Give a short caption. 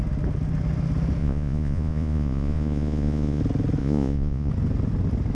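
KTM EXC 150 two-stroke enduro motorcycle running under way on a dirt track, its engine note rising and falling with the throttle.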